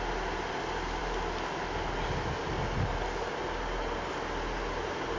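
Northern diesel multiple unit pulling slowly out of the station, its engine running steadily with a low hum, with a brief low thump about three seconds in.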